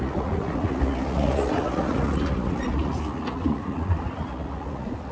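Wind buffeting the microphone: a loud, gusting low rumble with no steady tone.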